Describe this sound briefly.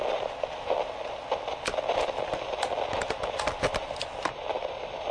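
Vintage portable FM/AM radio-cassette recorder giving off steady static hiss between stations, broken by sharp, irregular crackles and clicks as its tuning knob is turned. No station comes in.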